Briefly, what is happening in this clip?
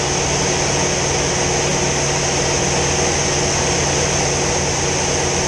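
Hawker Sea Fury T20's piston engine running steadily in flight, heard from inside the cockpit as a loud, even drone over rushing air.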